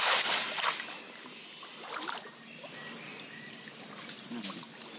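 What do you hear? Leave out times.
Shallow water splashing and sloshing around a person wading and working a cast net.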